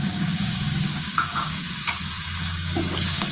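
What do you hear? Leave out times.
Milk and sweet potato slices simmering in a kadhai with a steady hiss as sugar is poured in.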